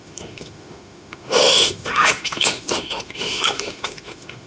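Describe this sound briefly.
Close-up crunching and crackling of Argentine red shrimp shells being bitten, chewed and peeled apart by hand. The crackles come in bunches, with quiet pauses between them.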